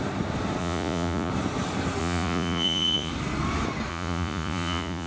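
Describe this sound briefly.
Diesel engine of a DISD wheel loader working in sand.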